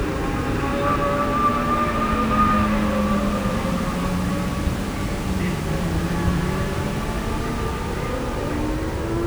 Jacksons Ln, Scarborough, UK - Gold Cup 2020 ...
Gold Cup 2020 ... 600 evens practice ... Memorial Out ... dpa 4060s to Zoom H5 clipped to bag ...
11 September, 10:29